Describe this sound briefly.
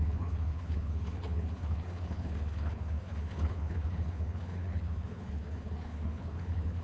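Diesel engines of a JCB 175 and a Doosan DX160 excavator working, a steady low rumble.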